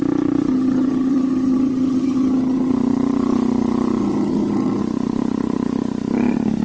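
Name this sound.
big cat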